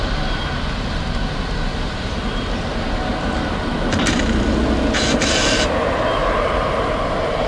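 Twin-engine jet airliner's turbofans at takeoff power: a steady, distant rumble as it rolls down the runway and climbs away. A couple of brief crackles come about three and a half and four and a half seconds in.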